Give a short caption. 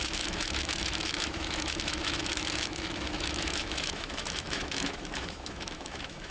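Inside a remote-controlled full-size automatic car driving across a grass field.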